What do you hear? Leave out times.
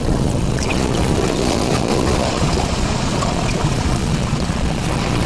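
Steady wash of the sea against shore rocks, a low even rumble, with a few faint ticks.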